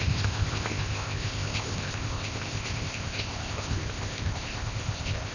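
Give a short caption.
Steady rain falling on a garden, with separate drops ticking here and there over an even hiss and a low rumble underneath.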